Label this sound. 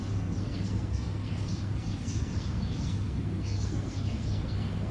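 bird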